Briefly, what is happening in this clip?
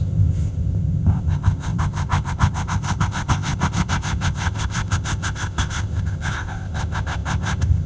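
Coloured pencil scratching on paper in quick back-and-forth shading strokes, faint.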